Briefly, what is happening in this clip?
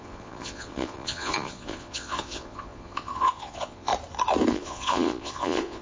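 Hard ice bitten and chewed in the mouth: a dense, fast run of sharp crunches and cracks as the pieces break up.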